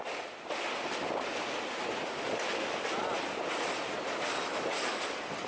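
Electric express train running at speed on Indian Railways track: a continuous rumble with repeated clacks as the wheels pass over rail joints.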